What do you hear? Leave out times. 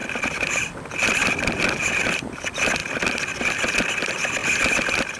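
Wind buffeting the microphone of a kite-lifted camera rig.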